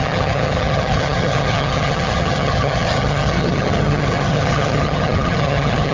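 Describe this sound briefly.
Vintage Victorian Railways diesel-electric locomotives running as they move slowly past.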